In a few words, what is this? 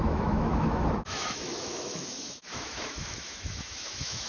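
hose spray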